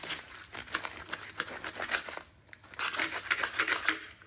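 A bread knife sawing through the crisp crust of a homemade loaf, the crust crackling with each stroke. It comes in two spells, with a short pause about two and a half seconds in, and dies away near the end.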